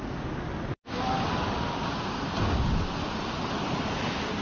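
Steady rushing of a waterfall and creek water, with wind rumbling on the microphone. The sound drops out for an instant about a second in, then the rush of the falls carries on, brighter and hissier.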